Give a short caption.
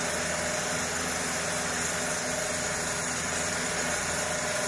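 Walk-behind concrete floor saw running at steady high speed while its water-cooled diamond blade wet-cuts a concrete slab: a constant engine drone with grinding.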